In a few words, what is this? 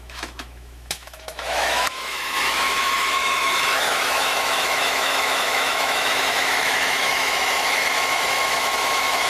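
hair dryer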